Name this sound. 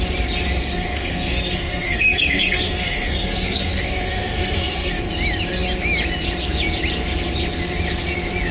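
locomotive horn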